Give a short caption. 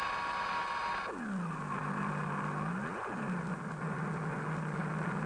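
A steady low mechanical drone.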